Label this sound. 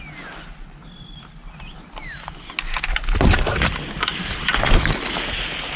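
birds, clicks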